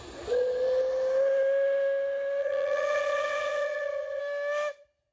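Steam whistle of Bure Valley Railway's 15-inch gauge steam locomotive No. 7 'Spitfire': one long blast of about four and a half seconds, opening with a brief rush of steam. Its pitch creeps up slightly, and it cuts off suddenly.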